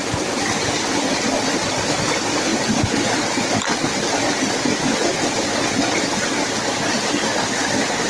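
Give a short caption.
Bare feet squelching in soft, wet mud, a continuous wet squishing and sucking.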